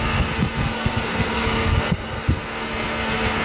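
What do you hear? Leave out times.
Towboat's outboard motor running steadily at speed, with wind rushing over the microphone.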